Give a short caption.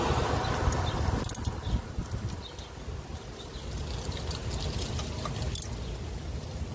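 Wind rumbling on the microphone.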